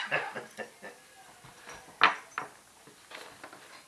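A man's laughter trailing off, then a few sharp clicks and knocks of small objects being handled on a desk, the loudest about two seconds in.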